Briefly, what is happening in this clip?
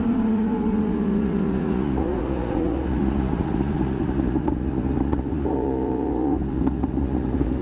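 Kawasaki Z900's inline-four through an SC Project aftermarket exhaust, heard from the rider's seat. The revs fall as the bike slows.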